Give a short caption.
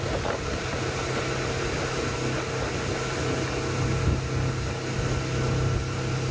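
Motorboat running at steady cruising speed: a constant engine drone with water rushing along the hull and wind buffeting the microphone.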